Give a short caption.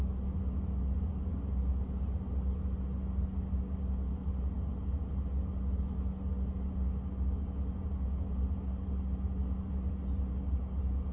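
Steady low drone heard inside the cabin of a Bombardier CRJ-700 regional jet, its rear-mounted GE CF34 engines idling, with a steady hum running through it.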